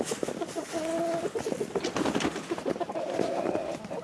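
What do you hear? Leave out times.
A flock of chickens clucking steadily in their coop.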